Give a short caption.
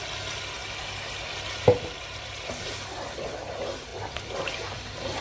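Masala frying and sizzling in oil in a pan.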